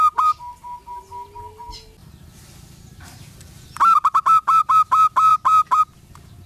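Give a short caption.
Zebra dove (perkutut) calling.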